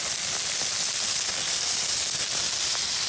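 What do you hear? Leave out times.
Pork sizzling on a hot stone over a wood fire, a steady hiss.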